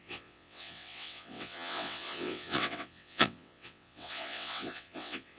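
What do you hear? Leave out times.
Scattered knocks, taps and clicks at irregular intervals, with short rustling in between.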